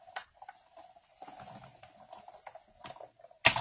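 Sizzix Big Shot manual die-cutting and embossing machine being cranked, the plate sandwich going slowly through its rollers with a steady grinding hum, then a sharp knock near the end.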